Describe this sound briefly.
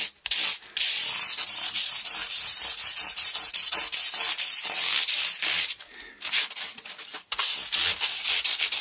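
Sanding sponge rubbed rapidly back and forth along the edge of a guitar fretboard, smoothing the newly installed fret ends.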